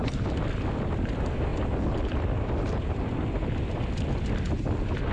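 Mountain bike coasting fast down a dirt singletrack: heavy wind noise on the camera microphone over the rumble of knobby tyres rolling on dirt and dry leaves, with scattered small knocks and ticks from the bike over bumps.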